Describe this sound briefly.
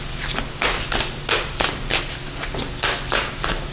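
A deck of large tarot cards shuffled by hand, cards passed from one hand into the other.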